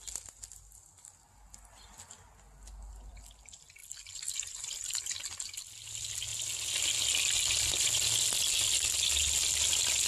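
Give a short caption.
Breaded rabbit pieces frying in hot oil in a cast-iron Dutch oven.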